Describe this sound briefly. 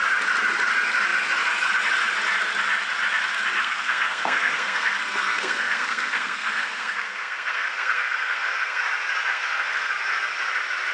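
Steam locomotive sound from a sound-fitted N gauge GWR Castle model's DCC decoder and small speaker: a steady hiss of steam with no chuffing rhythm.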